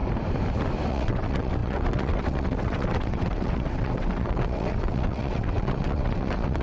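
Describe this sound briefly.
Strong wind buffeting the microphone at the open door of a moving passenger train, over the steady running noise of the train on the rails.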